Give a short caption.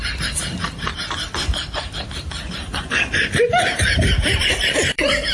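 A dog lapping water from a bowl in a quick, even rhythm of wet clicks.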